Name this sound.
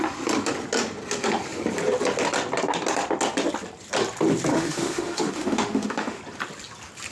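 water splashing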